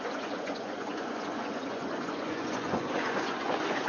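Water trickling and sloshing beside a boat hull, a steady wash with a few faint clicks, a little louder after about three seconds.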